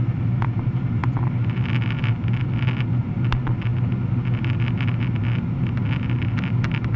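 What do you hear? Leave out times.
Cabin noise of a Boeing 777-300ER heard at a window seat as it climbs out after takeoff: the steady low drone of its GE90 engines with rushing airflow, and frequent light clicks and rattles.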